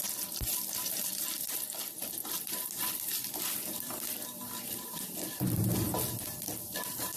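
Urad dal sizzling in hot oil in a nonstick kadai, stirred with a wooden spatula, with a steady high hiss. There is a sharp click just under half a second in and a brief louder low rumble about five and a half seconds in.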